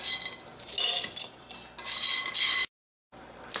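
Dry toasted cardamom pods tipped from a pan, rattling and clinking into the stainless-steel bowl of a KitchenAid blade spice grinder in several bursts. The sound cuts off suddenly about three seconds in.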